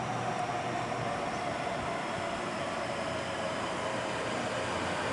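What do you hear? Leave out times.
JR West electric train running into the station out of a tunnel and passing close alongside the platform, with a steady rumble of wheels on rail. Over the rumble a whine falls slowly and evenly in pitch.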